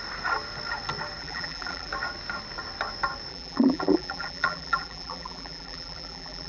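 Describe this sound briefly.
Fish-sauce mixture simmering in a frying pan, bubbling and crackling with many small pops as it cooks down toward a thick glaze.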